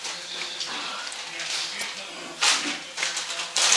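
Plastic squeeze bottle of barbecue sauce being squirted over pulled pork, with two short noisy squirts, one about two-thirds of the way in and one near the end.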